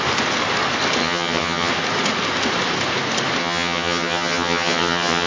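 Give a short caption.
OO gauge model trains running on the layout's track: a steady rattling hiss of small metal wheels on rail.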